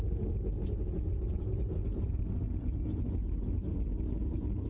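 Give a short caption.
Loud, steady low roar of storm wind.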